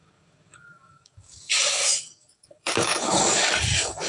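Dry uncooked rice grains hissing and rattling against a steel tumbler and bowl as they are scooped and poured. The pour comes twice: a short one, then a longer one that starts with a knock.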